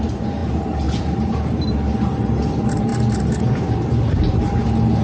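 Running water of an underground cave stream, a steady low rushing rumble echoing in the rock passage, with a faint steady hum above it.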